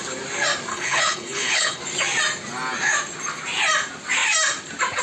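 Chickens clucking and squawking: a run of short, repeated calls, each falling in pitch.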